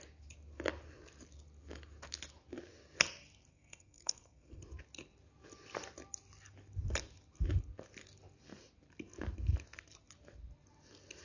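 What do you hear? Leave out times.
Close-up biting and chewing of a slab of roasted butter grey clay.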